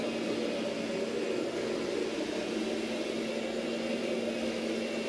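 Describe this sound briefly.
Kirby upright vacuum running steadily in its carpet shampoo setup, scrubbing the carpet: an even motor whine with a steady low hum underneath.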